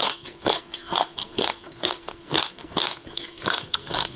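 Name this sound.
chewing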